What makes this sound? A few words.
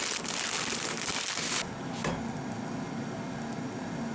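frying bacon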